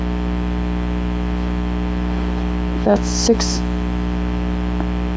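Steady electrical mains hum, with two brief soft vocal sounds about two and a half seconds in.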